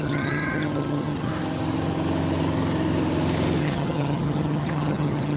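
Motorised pavement sweeper's engine running with a steady hum, growing slowly louder as it approaches. A crow caws once near the start.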